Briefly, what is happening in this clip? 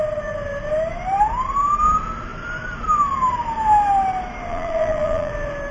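Fire-rescue truck siren wailing.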